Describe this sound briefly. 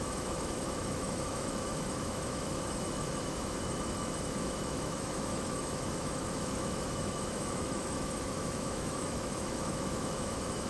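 Cessna 208 Grand Caravan's Pratt & Whitney PT6A turboprop engine and propeller heard from inside the cabin: a loud, steady drone with a constant whine through it, held at even power on the landing approach.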